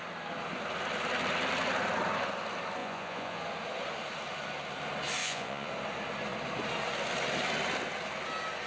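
EMD GP38-2 diesel locomotive's 16-cylinder 645 engine running as it pulls covered hopper cars slowly past, with a brief hiss about five seconds in.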